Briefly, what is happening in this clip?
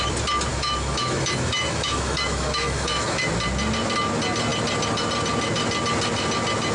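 Cargo ship's deck crane machinery running steadily, a loud hiss with a constant tone and fast, even pulsing.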